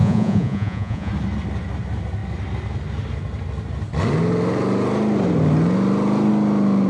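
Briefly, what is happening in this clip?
Rock buggy engine revved hard at full throttle again and again, its pitch climbing and falling with each stab of the throttle as it works up a slick dirt hill.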